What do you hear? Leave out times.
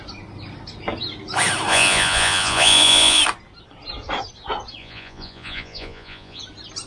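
Cordless drill with a step bit boring a hole through a plastic car body skirt.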